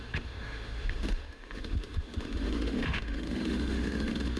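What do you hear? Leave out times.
Single-cylinder two-stroke engine of a 2008 KTM 300 EXC enduro motorcycle revving up and down with the throttle while riding, heard from the handlebars.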